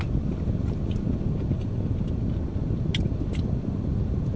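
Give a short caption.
A person chewing food, with a few sharp clicks from handling a plastic condiment cup and lid.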